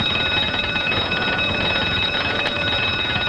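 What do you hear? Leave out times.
Electric fire alarm bell ringing continuously, the turnout alarm sounding in the fire station.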